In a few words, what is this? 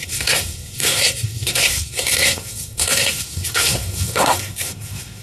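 stirring utensil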